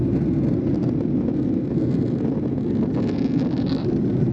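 Steady cabin noise inside a Boeing 737-800 climbing after takeoff: the low, even rumble of its CFM56-7B turbofan engines mixed with the rush of air over the fuselage.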